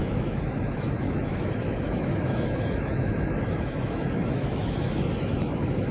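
Loud, steady roar of noise inside an airliner cabin during an emergency descent after a technical fault and loss of cabin pressure.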